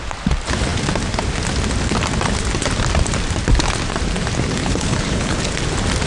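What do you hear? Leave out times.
Steady rain falling, with many sharp, scattered drop hits over an even hiss.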